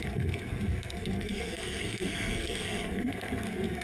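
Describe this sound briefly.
Scuba regulator breathing heard underwater.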